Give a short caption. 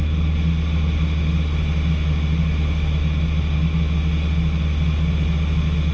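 Piston engine and propeller of a single-engine training aeroplane droning steadily in level flight, heard inside the cockpit.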